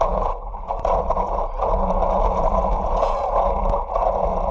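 Wheels of a child's ride-on rolling over an asphalt street, with the camera riding on it: a steady grinding, rolling noise with small dips in level.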